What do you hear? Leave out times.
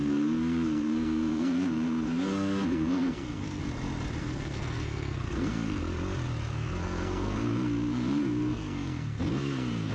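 Two-stroke motocross bike engine heard from a helmet camera, revving up and down over and over as the rider works the throttle and shifts around the track.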